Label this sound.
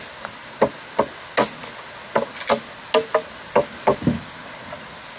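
chopping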